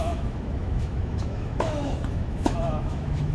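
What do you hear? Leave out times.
A tennis ball bouncing a few times on a hard court, each bounce a short sharp knock, at irregular gaps. Brief bits of voices come and go in between.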